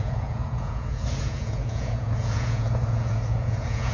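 A steady low drone, like a distant engine or traffic, with soft rustles about a second and two and a half seconds in.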